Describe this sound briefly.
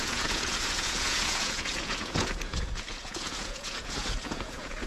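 Electric mountain bike ridden down rough, rocky singletrack, heard from a bike-mounted action camera: continuous wind rush on the microphone with the rattle and knocks of tyres, chain and suspension over rocks and roots.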